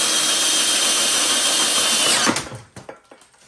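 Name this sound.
power drill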